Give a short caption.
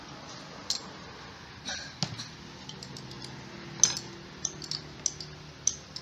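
Scattered metallic clicks and clinks of hand tools, bolts and small parts being handled and tapped while a carburettor is fitted onto a Suzuki Alto cylinder head.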